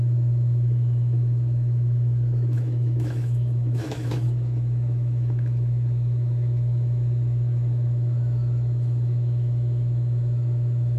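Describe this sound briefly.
Industrial sewing machine's motor humming steadily, with several short bursts of stitching through denim.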